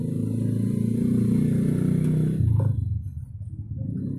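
A motorcycle engine going past, loudest about two and a half seconds in, then dropping away after about three seconds.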